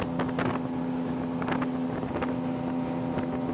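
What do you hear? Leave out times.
Motorboat engine running steadily at cruising speed: a constant drone with a strong low hum, joined by frequent irregular splashes of water against the hull and wind on the microphone.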